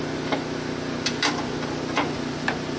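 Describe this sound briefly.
Several scattered, sharp metallic clicks and clinks of a wrench and bolts knocking against a gas grill's steel cook box as the burner tube mounting bolts are fitted. A steady low hum runs underneath.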